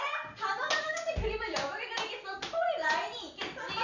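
Several young women laughing and calling out excitedly, with a run of sharp, irregular hand claps and one dull low thump a little after a second in.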